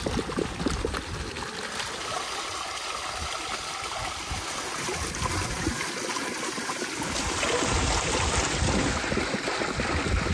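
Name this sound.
running water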